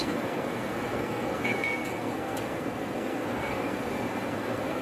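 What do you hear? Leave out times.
Metal hand tools clinking against a pump's bolts and flanges a few times, with short metallic rings, over a steady mechanical hum of running machinery.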